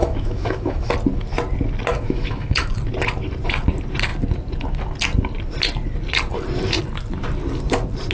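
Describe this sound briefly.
Close-miked eating of oily mutton curry and rice by hand.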